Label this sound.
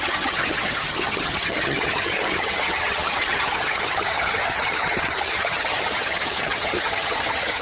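running water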